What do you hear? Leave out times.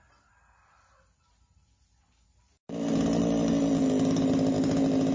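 Small two-stroke chainsaw engine running steadily and loud.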